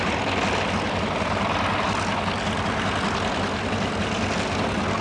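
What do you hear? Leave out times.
Grumman TBM-3E Avenger's Wright R-2600 fourteen-cylinder twin-row radial engine running at low power on the ground, propeller turning, a steady drone that swells slightly a few times.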